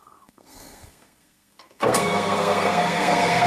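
Bench metal lathe switched on about halfway through, starting abruptly and then running steadily with a whine, ready to take another cut on the taper.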